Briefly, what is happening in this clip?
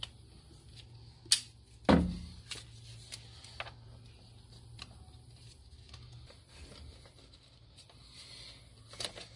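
Hard plastic intake parts clicking and knocking against the plastic airbox as they are fitted by hand.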